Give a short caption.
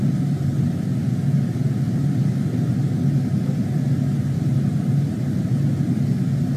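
Steady low rumble with a faint hum and hiss: unchanging outdoor background noise with no speech.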